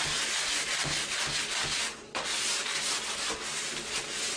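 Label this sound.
sanding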